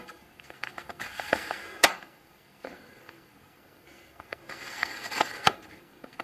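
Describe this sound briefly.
A plastic View-Master-style toy viewer being handled, its lever pressed again and again to turn the picture disc.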